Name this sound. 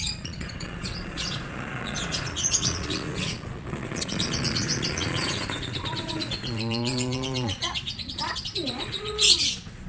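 lovebird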